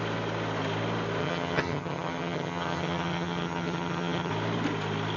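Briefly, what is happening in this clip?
Tractor engine running steadily to drive a backhoe as its bucket digs soil around an old tree stump, with a few sharp knocks from the bucket striking the stump or stones.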